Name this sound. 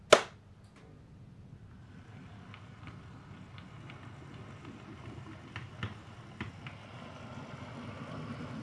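model train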